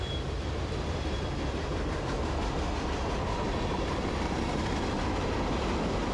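Freight cars of a long CSX manifest train rolling past close by: a steady, loud rumble and clatter of steel wheels on the rails, with a faint thin wheel squeal partway through.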